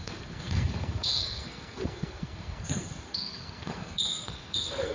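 A basketball dribbled on a wooden gym floor, giving irregular thuds. Sneakers squeak on the hardwood several times, in short high squeaks, mostly in the second half.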